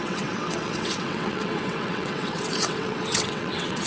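A knife peeling and scraping the dry, papery skin off a red onion: faint, with a few short crackles and clicks, the sharpest near the end, over a low steady hum.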